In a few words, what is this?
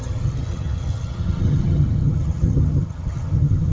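RC airplane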